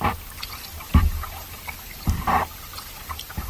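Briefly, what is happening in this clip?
Kayak being paddled at an even pace.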